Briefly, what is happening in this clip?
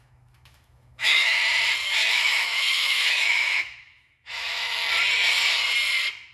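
A flock of sulphur-crested cockatoos screeching harshly in alarm, mobbing a monitor lizard near their nest tree. It opens with a few short calls and a brief lull.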